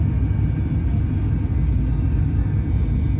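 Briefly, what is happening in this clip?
Cabin noise of a McDonnell Douglas MD-88 taxiing, its rear-mounted Pratt & Whitney JT8D engines at low power.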